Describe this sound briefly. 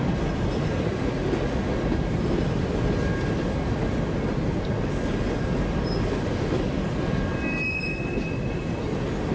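Herzog ballast hopper cars of a freight train rolling past: a steady rumble of steel wheels on rail. A faint thin wheel squeal comes and goes.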